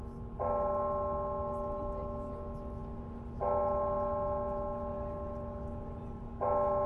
Muhlenberg College, West Chew Street, Allentown, PA, USA - Haas Bell Tower from Parents' Plaza
The sound of the Muhlenberg College Haas Bell Tower outside the student union building. Students can be heard moving between classes in the rain.
3 December, ~12:00